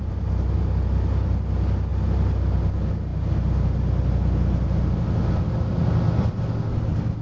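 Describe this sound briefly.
Volvo B7RLE single-deck bus heard from inside the passenger saloon while under way: its diesel engine runs with a low drone that grows and eases as the bus changes speed, over steady road noise, with a faint whine now and then.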